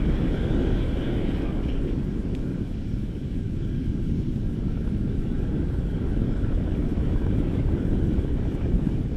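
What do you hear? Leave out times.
Airflow from a tandem paraglider in flight buffeting the action camera's microphone.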